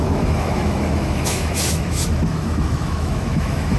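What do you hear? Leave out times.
A diesel railcar train running past along the platform.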